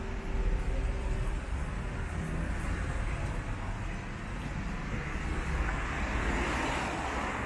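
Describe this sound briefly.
Road traffic running steadily, with several cars passing close by, each swelling up and fading away.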